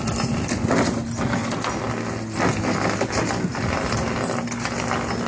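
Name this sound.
dog splashing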